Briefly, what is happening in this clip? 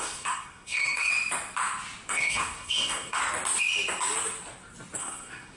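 Table tennis rally.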